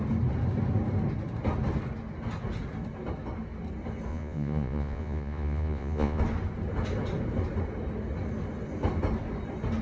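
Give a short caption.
A 1928 Kawasaki-built wooden tram with nose-suspended traction motors running on street track.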